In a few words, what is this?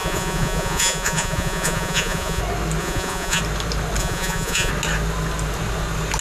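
spoon and bowl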